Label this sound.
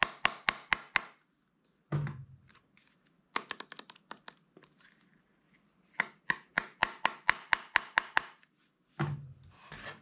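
slime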